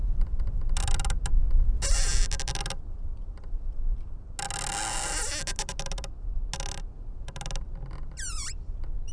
Tree rubs against a wooden fence in the wind at the Research Station.
East of England, England, United Kingdom, 2 April 2022, ~14:00